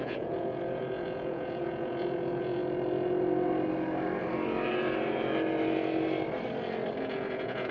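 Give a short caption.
Car at highway speed heard from inside the cabin.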